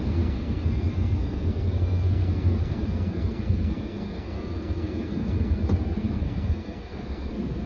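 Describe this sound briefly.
Truck engine and road noise heard from inside the cab while driving.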